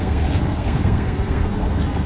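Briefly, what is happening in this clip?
Steady low wind rumble buffeting the microphone, with a few faint splashes and rustles as a fishing net is drawn through shallow, weedy water.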